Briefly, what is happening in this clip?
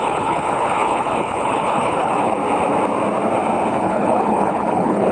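Steady jet-engine noise from a formation of Snowbirds CT-114 Tutor jets flying overhead.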